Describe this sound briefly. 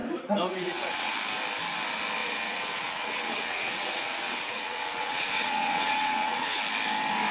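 Electric shearing handpiece, driven through a flexible shaft from an overhanging motor, running steadily as its cutter clips mohair fleece from an Angora goat.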